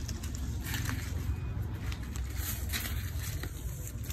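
Mai (yellow apricot) leaves rustling and brushing close to the phone as a hand parts the foliage, with scattered faint clicks over a steady low rumble on the microphone.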